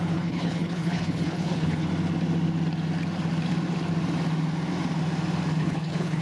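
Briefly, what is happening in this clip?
Motorboat engine running steadily as the boat speeds over the water.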